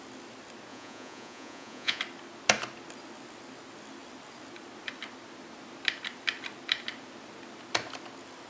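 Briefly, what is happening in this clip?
Computer keyboard keys pressed one at a time and in short runs, about fifteen separate clicks with gaps between them, over a faint steady hum.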